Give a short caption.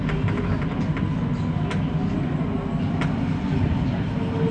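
Siemens Inspiro MRT train running on elevated track, heard from inside the train: a steady low rumble of wheels and running gear with a few light clicks.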